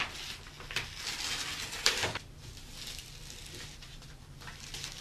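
Paper backing being peeled slowly off vinyl lettering on transfer tape: the paper sheet rustling and crinkling under the hands, loudest about two seconds in, then fainter.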